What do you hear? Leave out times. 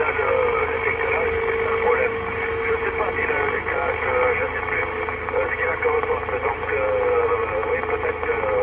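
Another station's voice received over single sideband on a President Lincoln II+ CB radio, coming out of its speaker thin and band-limited. Hiss and a few steady interference tones run underneath.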